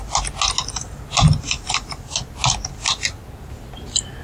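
Typing on a computer keyboard: a quick run of about a dozen keystrokes that stops a little over three seconds in, followed by one faint click.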